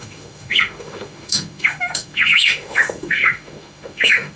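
A small pet bird chirping, a few short calls, with a few sharp clicks between them.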